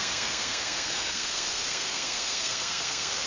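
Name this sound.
static noise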